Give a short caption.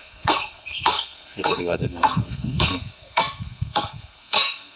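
Steady rhythmic chopping.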